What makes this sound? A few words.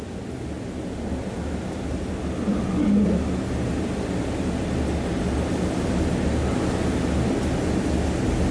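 room noise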